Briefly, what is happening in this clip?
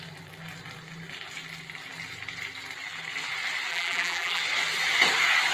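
Pureed mustard-greens saag sizzling in hot ghee and fried onions in a kadai.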